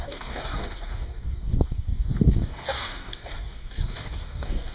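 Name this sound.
kayak paddle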